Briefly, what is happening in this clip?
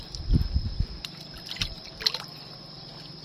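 Bath water trickling and dripping as a hand scoops it from a metal basin and pours it over a baby monkey, in a string of short splashes.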